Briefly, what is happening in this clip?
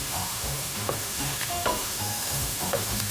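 Okra and onions sizzling in oil in a frying pan, with a spatula clicking and scraping against the pan a few times as the curry powder is stirred in.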